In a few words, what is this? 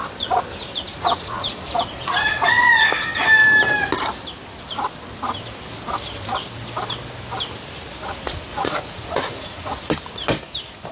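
rooster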